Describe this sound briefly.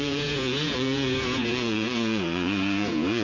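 Dirt bike engine running hard at high revs on a hill climb, its pitch fairly steady.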